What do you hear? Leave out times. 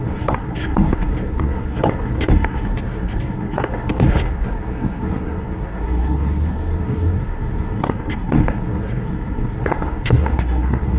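Tennis rally against a practice backboard: sharp pops of racket on ball.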